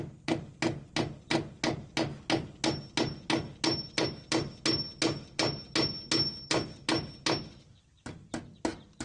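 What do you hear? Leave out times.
Claw hammer driving nails through expanded metal lath into a hewn log wall.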